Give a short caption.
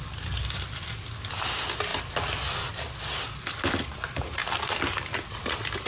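Paper and plastic packaging rustling and crinkling under hands, with many light clicks and taps: a kraft paper bag being opened and sticker packs in clear plastic sleeves being handled.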